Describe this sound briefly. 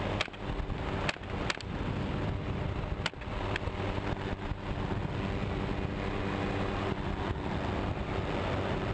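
Helicopter engine and rotor drone, steady throughout.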